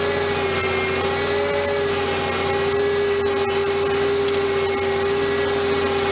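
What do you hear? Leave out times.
Oilfield bed truck's winch hauling a loaded cement bulker, driven by the truck's engine: a steady high whine over a low engine hum.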